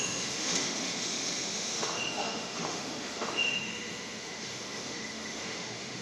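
Portable CNC plasma cutter's torch hissing steadily as it cuts sheet metal, with a few short high beeps and a faint high whine.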